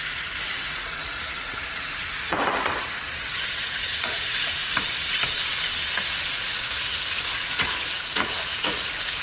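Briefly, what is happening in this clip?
Cubed raw chicken breast sizzling in hot olive oil in a stainless steel skillet, a steady hiss, with scattered clicks and taps as the spoon stirs and spreads the pieces against the pan.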